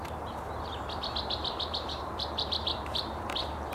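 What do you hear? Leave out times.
Bewick's wren singing.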